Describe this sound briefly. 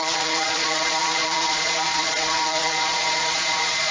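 Porter-Cable 5-inch random orbit sander running steadily on a beech cutting board, a steady motor whine under the hiss of the sanding disc on the wood. It is sanding flush the glue worked into hairline cracks.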